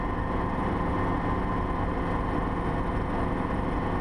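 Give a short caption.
Schweizer 300CB helicopter in steady flight, heard from inside the cockpit: its four-cylinder Lycoming piston engine and rotors running at a constant pitch and level.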